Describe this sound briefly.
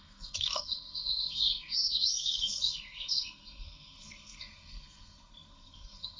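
Songbirds singing in a forest chorus.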